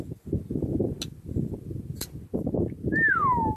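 Bestech Ascot liner-lock flipper knife being flicked open and shut, with two sharp clicks of the blade about a second apart, over a low rumble. Near the end, a single falling whistled note.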